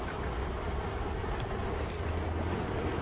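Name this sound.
vehicle engine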